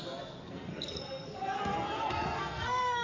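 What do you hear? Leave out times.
Basketballs bouncing on a hardwood gym floor during a game, with spectators' voices and shouts throughout, all echoing in a large gymnasium.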